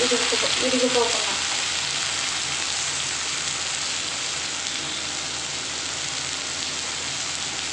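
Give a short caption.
Raw banana slices frying in oil in a steel kadai, with a steady sizzling hiss.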